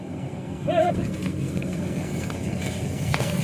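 Dry rice straw rustling as hands part and search through it, over a steady low rumble. A short voice sounds about half a second in.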